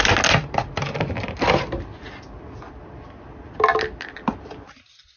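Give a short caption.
Packaging being handled during an unboxing: a long stretch of dense crinkling and tearing.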